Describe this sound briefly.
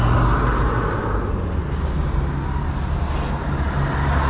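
Car engine running steadily with a low hum.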